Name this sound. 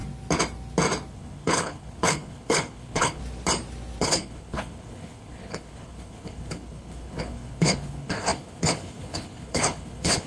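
wing nut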